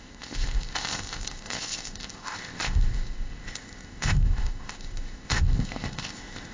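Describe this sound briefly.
Foil wrapper of a trading-card pack being torn open and crinkled by hand in irregular rips and rustles, with dull bumps of handling.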